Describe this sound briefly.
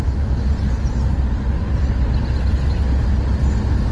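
A car driving, heard from inside the cabin: a steady low rumble of engine and road noise.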